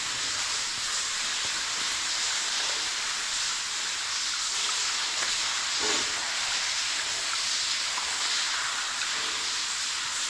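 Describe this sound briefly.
Steady hiss of water falling and spraying down a wet cave shaft.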